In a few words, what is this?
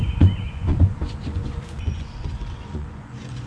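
soffit panel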